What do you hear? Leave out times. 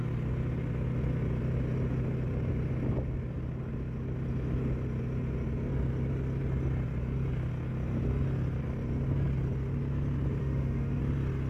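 Four-wheeler (ATV) engine running at a fairly steady speed while riding, its pitch holding even.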